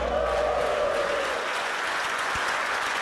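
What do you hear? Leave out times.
An audience applauding.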